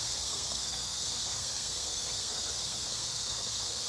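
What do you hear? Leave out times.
Steady, even high-pitched hiss of outdoor ambience, with a faint low rumble underneath.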